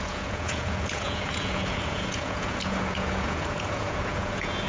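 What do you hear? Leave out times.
Close-up chewing and wet mouth sounds of someone eating roti and egg curry, with many short irregular clicks.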